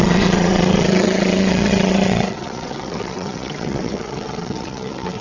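Small boat outboard motor running at a steady pitch, stopping abruptly about two and a half seconds in. After that, quieter wind noise and water.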